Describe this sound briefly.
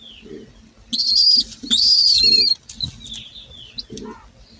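Young pigeons (squeakers) giving thin, high-pitched squeaking calls.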